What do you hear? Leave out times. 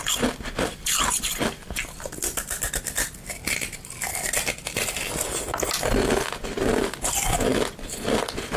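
Thin shells of clear ice bitten and crunched close to the microphone: a dense, uneven run of sharp cracks and crackles with chewing.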